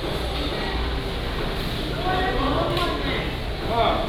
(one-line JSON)
{"title": "友愛市場, Tainan City - in the traditional market", "date": "2017-02-18 09:53:00", "description": "Walking in the traditional market, Is preparing for rest", "latitude": "22.99", "longitude": "120.20", "altitude": "12", "timezone": "GMT+1"}